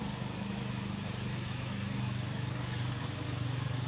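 Steady low hum of a distant engine running, its pitch shifting slightly, under a constant thin high-pitched whine.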